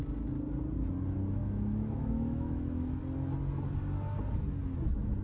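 BMW E30 325i's straight-six engine accelerating hard, heard from inside the cabin: the engine note rises, drops at an upshift a little under one and a half seconds in, then climbs again through the next gear, with another change near the end.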